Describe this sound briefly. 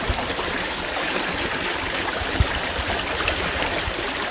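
Shallow rocky stream running over stones, a steady rushing with a few short, dull thumps.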